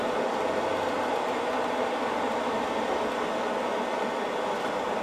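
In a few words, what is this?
car suspension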